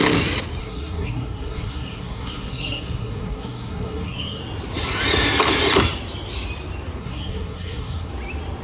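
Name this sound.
cordless drill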